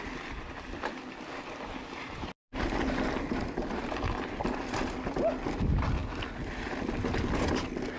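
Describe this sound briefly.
Mountain bike riding over slickrock and dirt trail: wind buffeting the handlebar camera's microphone, with tyre noise and the knocks and rattle of the bike over the rock.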